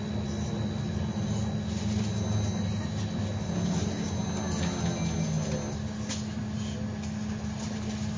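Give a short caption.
Cabin noise of a BKM-321 trolleybus under way.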